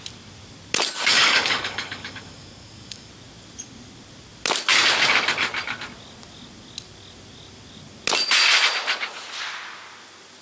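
Three shots from an Enfield No. 2 Mk I* .38 revolver, about three and a half seconds apart. Each is followed a fraction of a second later by the ringing clang of a steel plate being struck by the heavy 200-grain bullet and knocked down.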